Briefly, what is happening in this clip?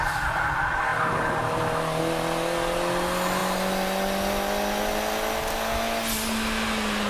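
Turbocharged Mazda MX-5's four-cylinder engine at full load on track, heard from inside the cabin.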